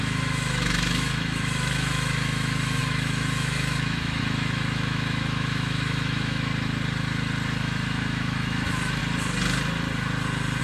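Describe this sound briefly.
AGT QH12R mini excavator's small engine running steadily while the machine is worked, with a few sharp clanks from the machine along the way.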